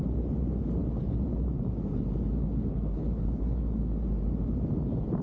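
Steady rumble of a car driving on a dirt road, heard through wind buffeting on a roof-mounted microphone, with a few short knocks near the end.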